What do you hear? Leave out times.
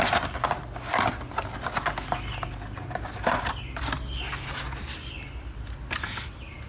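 Cardboard laptop packaging and paper booklets being handled: inner box panels lifted out and set down, with scattered sharp taps, rustles and clicks.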